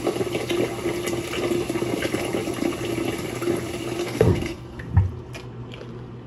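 Kitchen faucet running a steady stream into a stainless steel sink, cutting off about two-thirds of the way in. A few light knocks follow.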